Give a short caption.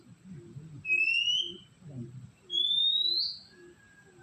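Whistled bird call repeated at a steady pace.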